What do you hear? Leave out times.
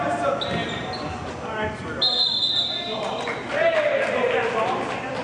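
Basketball bouncing on a hardwood gym floor during a game, with many short impacts and voices of players and spectators echoing in a large hall.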